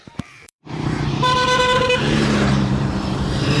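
Road traffic: a steady vehicle engine hum with road noise starts suddenly about a second in, and a vehicle horn sounds once, for just under a second, about one and a half seconds in.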